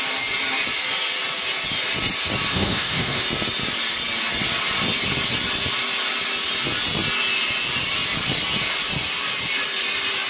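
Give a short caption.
Handheld angle grinder grinding the edge of a curved steel fodder-cutter blade: a steady, high-pitched grinding hiss.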